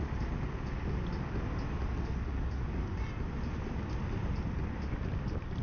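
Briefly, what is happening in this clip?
Steady wind noise buffeting an action camera's microphone, mixed with the road rumble of an electric scooter being ridden along the street.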